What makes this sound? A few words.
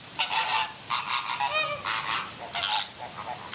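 flamingo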